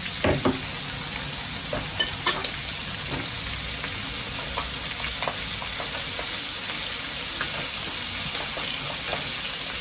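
Pork and beef sizzling on a hot tabletop teppanyaki grill plate, a steady frying hiss. A sharp knock about half a second in and scattered light clicks sound over it.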